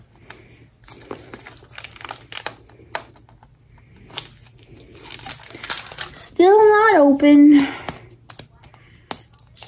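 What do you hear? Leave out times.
Thin plastic wrapping on a toy surprise ball being picked at and peeled with a small metal opener.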